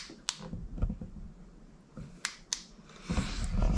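Handlebar light bar switch on a quad being clicked, two quick clicks just after the start and two more about two and a half seconds in, followed by a rustle of the camera being handled near the end.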